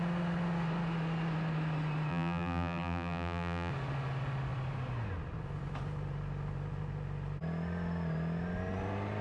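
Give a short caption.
Motorcycle engine under way.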